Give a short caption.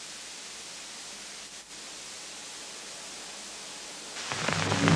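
Steady hiss from a blank stretch of VHS tape.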